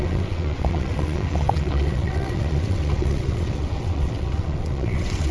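Steady low rumble of street traffic mixed with wind buffeting the microphone, with a brief hiss shortly before the end.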